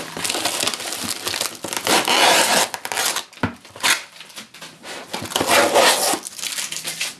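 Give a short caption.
A taped cardboard shipping box being cut and torn open: a serrated knife slicing through packing tape, tape tearing, and cardboard flaps scraping and crinkling, with scattered knocks and short pauses.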